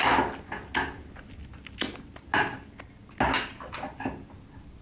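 A baby's plastic bowl and spoon clattering against a plastic high-chair tray: six sharp knocks and scrapes, about one a second.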